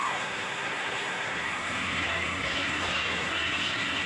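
Wood lathe running with a hand-held turning gouge cutting into a large spinning wooden vessel: a steady low motor hum under a hissing, rasping cut that grows stronger about two seconds in.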